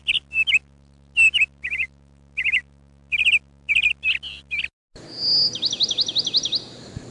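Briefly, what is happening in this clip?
Several bird recordings spliced one after another: quick runs of high chirps and trills, each stretch with its own background hiss that starts and stops abruptly.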